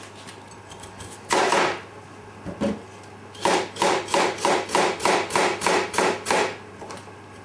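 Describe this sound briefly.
A steel kitchen knife chops peeled potato on a plastic cutting board, making sharp knocks in bursts.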